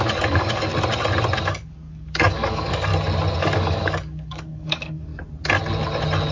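Domestic sewing machine stitching over a line on a thick, layered faux-leather strap, running in spurts with two short pauses and a few clicks in between.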